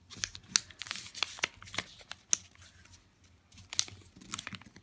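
A sheet of paper being folded and creased by hand: a run of short, sharp crinkles and ticks.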